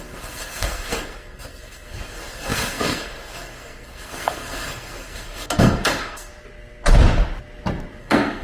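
A fabric car cover rustles as it is pulled back off a car. Then, from about five and a half seconds in, come several sharp knocks and one loud thump, typical of a car hood being unlatched and lifted.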